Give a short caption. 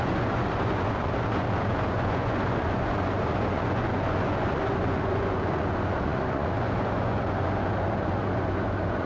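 Vehicle cruising at highway speed.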